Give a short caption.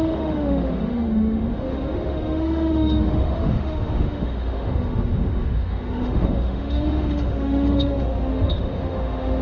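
Land Rover Discovery 2 engine running as it drives a dirt trail, its pitch rising and falling with the throttle.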